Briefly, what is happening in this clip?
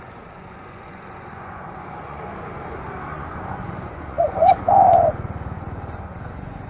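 Spotted dove cooing.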